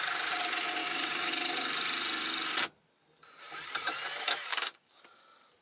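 Cordless drill running at full speed, spinning a softwood dowel blank through a dowel-making jig's cutter. It stops suddenly about halfway, followed by light clinks and rattles as the dowel is worked back out of the jig. The cutter is tearing chunks out of the softwood rather than cutting a clean dowel.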